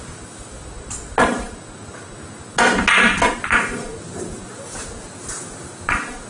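Billiard balls clicking sharply against one another during a shot in Italian billiards: a click, then a loud cluster of clicks about two and a half seconds in, another just after, and a last one near the end.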